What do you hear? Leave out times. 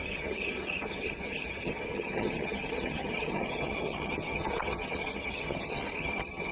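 Night chorus of crickets and other insects in the grass: a steady, high-pitched trilling that pulses in an even rhythm.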